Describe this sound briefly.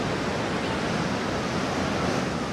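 Ocean surf surging and foaming over a rocky shoreline, a loud, steady rush of churning water.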